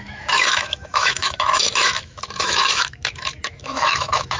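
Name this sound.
spoon stirring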